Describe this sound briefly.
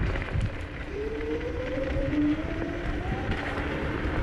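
Kaabo Mantis 10 Pro electric scooter's dual hub motors whining as it rides.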